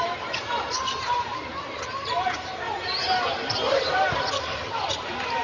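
A basketball bounced several times on a hardwood court, sharp single bounces at uneven intervals, as a player dribbles at the free-throw line. Arena crowd voices chatter underneath.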